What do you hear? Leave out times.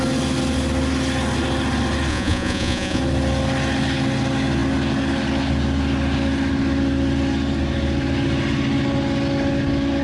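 LIRR DM30AC diesel locomotive running, a steady engine drone with several fixed tones over the rumble of the moving train.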